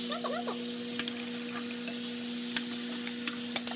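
Sliced mushrooms and asparagus sizzling in frying pans, with a plastic spatula scraping and ticking against the pan as the mushrooms are stirred. A steady low hum runs underneath.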